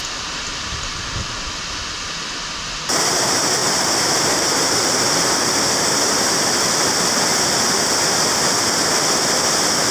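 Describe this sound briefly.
Steady rushing roar of a canyon waterfall.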